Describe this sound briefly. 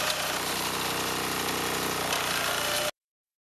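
Two-wheel walking tractor with a front flail mower, its engine running steadily as it mows rough undergrowth.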